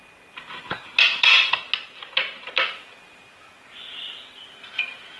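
Metallic clicks and clacks from the action of a PCP air rifle being handled, a quick run of them about half a second in and one more near the end.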